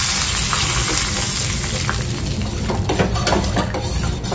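Hot tempering oil with fried garlic, panch phoron and curry leaves sizzling as it hits tamarind broth in a steel pot, the hiss fading over a few seconds. In the second half a spoon stirs the pot, clinking against the steel.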